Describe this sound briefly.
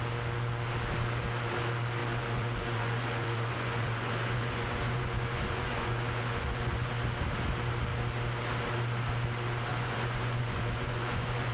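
Drone propellers whirring with a steady low hum, mixed with gusty wind rumbling and hissing over it.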